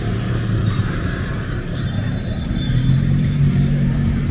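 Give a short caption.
Road traffic.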